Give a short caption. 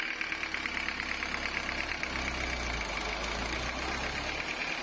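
Homemade band sawmill running steadily.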